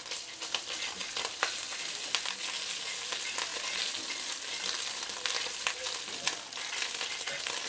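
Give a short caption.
Lamb tail fat sizzling and spitting in a small frying pan as it renders down into cracklings, stirred with a fork.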